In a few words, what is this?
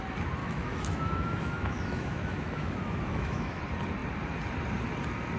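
siren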